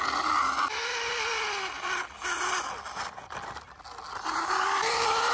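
Plastic wheels of a toy cement mixer truck rolling and scraping over rough concrete as it is pushed by hand, with a wavering whine over the grinding. The sound dips briefly about three and a half seconds in and comes back louder.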